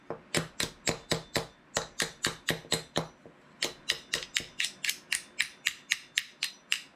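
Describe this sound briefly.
Small cross-peen hammer tapping steel on a rusty WWII EGW fighting knife, working a rust-stuck part loose on the tang.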